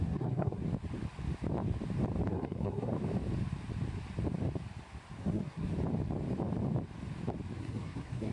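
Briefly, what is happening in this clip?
Wind buffeting the microphone.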